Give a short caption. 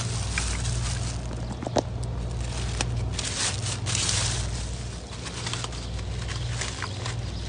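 Plastic wrapping crinkling and rustling as it is handled and pulled off scooter parts, with scattered sharp clicks. A steady low rumble runs underneath.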